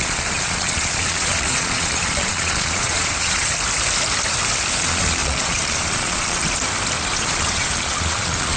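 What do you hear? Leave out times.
Fountain pool water running and trickling steadily.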